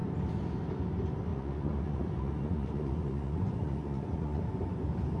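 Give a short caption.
Steady low rumble of vehicles, with a faint constant tone running through it.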